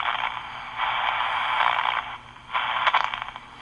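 Hiss and static from the speaker of an R-2322/G military HF SSB receiver during its power-on self-test. The noise is confined to a narrow voice-audio band and drops out briefly about halfway through and again near the end.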